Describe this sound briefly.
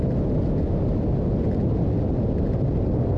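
Motorcycle riding at a steady road speed, heard mostly as loud, steady wind rumble buffeting the microphone of the bike-mounted camera.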